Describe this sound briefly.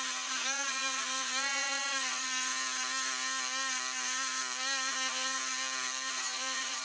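Small handheld rotary tool with a wire wheel running with a steady high whine, its pitch dipping briefly several times as the wire brush is pressed against the metal wheels of a Lionel 1065 toy locomotive to scour them clean.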